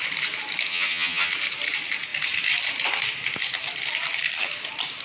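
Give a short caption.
Plastic wrapper of a mint candy crinkling as it is twisted open by hand.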